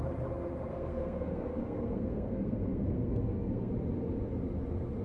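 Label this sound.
rumble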